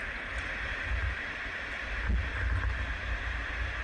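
Wind buffeting the microphone in uneven gusts over the steady rush of river water.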